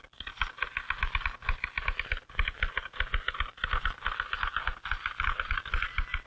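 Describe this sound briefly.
Typewriter being touch-typed at speed: a rapid, even run of key strikes clacking on the platen.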